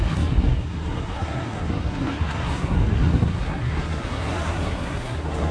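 Wind buffeting the microphone as a steady low rumble, over choppy sea waves washing in.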